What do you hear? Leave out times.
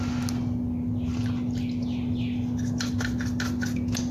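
The rotor of an Escualo spinning reel being scrubbed in a tray of diesel: a run of short wet swishing strokes.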